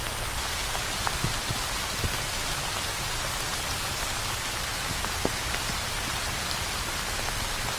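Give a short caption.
Steady rain falling, with scattered single drops striking close by as sharp ticks.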